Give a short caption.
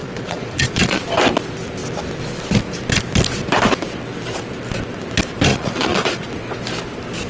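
Long-reach stapler driving staples through the spines of folded paper booklets: a dozen or more sharp clunks at irregular intervals, mixed with the rustle and slap of paper being handled and lined up.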